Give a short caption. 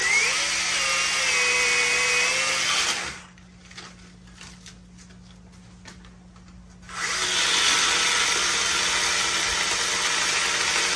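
Cordless Vanpore mini chainsaw running in three long bursts with short pauses between them, its chain cutting through a thick, hard, dead ficus branch.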